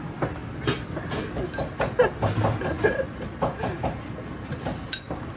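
Commercial kitchen background: a steady low rumble with irregular clicks and clatter running through it.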